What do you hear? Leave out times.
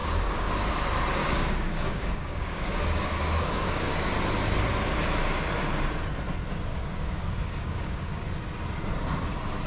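Heavy lorry's diesel engine running at low speed, heard from inside the cab as a steady low rumble while the truck creeps forward.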